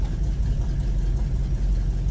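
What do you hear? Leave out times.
A 1967 Chevy II Nova's engine running at low speed as the car creeps along, heard from inside the cabin.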